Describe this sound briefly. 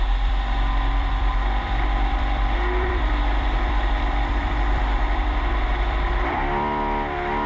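Mercury Racing Pro Max 300X two-stroke V6 outboard running at low speed, heard close up from its cowling.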